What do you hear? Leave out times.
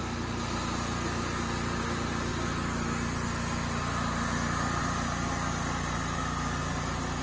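A small engine running steadily.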